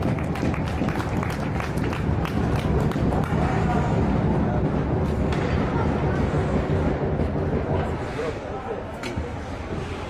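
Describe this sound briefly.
Youth ice hockey game in play: sharp clacks and thuds of sticks, puck and boards come through repeatedly. Under them run a steady scrape of skates on the ice and indistinct shouting voices in the rink.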